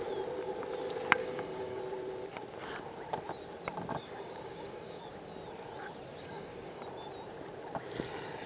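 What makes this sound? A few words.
insect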